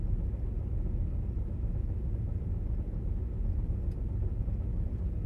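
Claas Lexion 730 combine running steadily with its threshing unit and corn header engaged: an even, low rumble.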